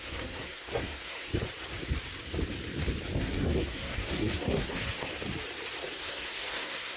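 Wind buffeting the microphone in irregular low gusts over a steady hiss.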